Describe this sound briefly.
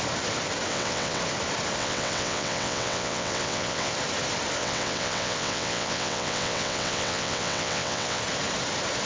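Large waterfall in monsoon flood: a loud, steady rush of falling water.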